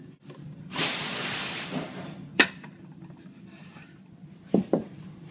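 Handling noise around a plastic coffee dripper on a wooden table: a rushing hiss that fades over about a second, a sharp click, then two quick knocks near the end.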